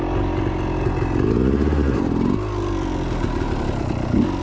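Dirt bike engine running under throttle, revving up about one and a half seconds in and dropping back a second later.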